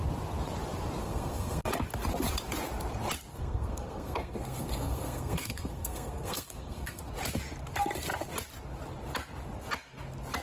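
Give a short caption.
Hatchet chopping and splitting kindling sticks on a log chopping block.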